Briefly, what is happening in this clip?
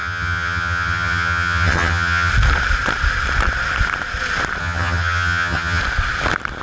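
Water and a rider rushing down the inside of an enclosed plastic water-slide tube: a steady rushing sound with many irregular knocks and low thumps as the body and camera bump the tube walls.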